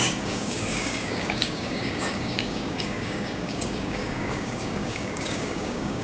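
Eating by hand from a stainless steel plate: fingers mixing rice and curry, with a few short clicks against the plate and soft mouth sounds of chewing, over a steady hiss.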